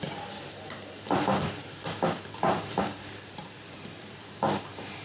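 Wire whisk stirring dry flour into wet ingredients in a mixing bowl, the whisk knocking against the bowl in a series of soft, uneven taps, most of them in the middle and one more near the end.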